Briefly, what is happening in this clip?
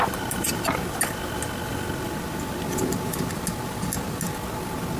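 Small metal parts of a Colt Single Action Army revolver clicking and tapping as they are handled and fitted during reassembly: a dozen or so light, scattered clicks.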